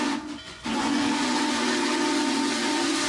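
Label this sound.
steam whistle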